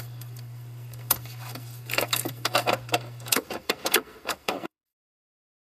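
Small metallic clicks and rattles from a hand tool loosening a 7mm bolt under the dashboard, starting about two seconds in over a steady low hum, then the sound cuts off abruptly.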